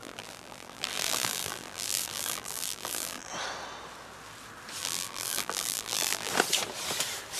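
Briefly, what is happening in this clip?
Irregular rustling and rubbing noises in several short spells, with a few light clicks: handling noise close to the microphone.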